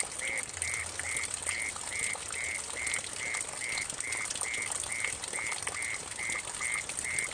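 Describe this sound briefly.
Mole cricket (orong-orong) singing a steady, evenly pulsed trill, over water trickling and splashing into a shallow puddle.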